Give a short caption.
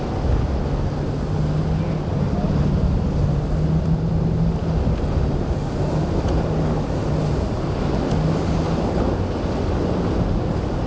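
Heavy wind buffeting the microphone over breaking surf, with a boat engine's low drone wavering through it as the SAY 42 sport boat runs through rough, breaking waves.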